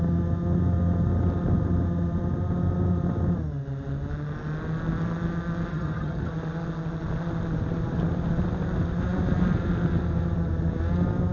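Blade 350 QX quadcopter's four brushless motors and propellers buzzing, heard close up from the onboard camera. The pitch dips and climbs back about three and a half seconds in and again near the end as the throttle changes.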